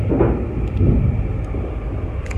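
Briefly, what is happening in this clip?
Steady low room rumble, with faint handling noise from a picture book being turned around and held up to show its illustration.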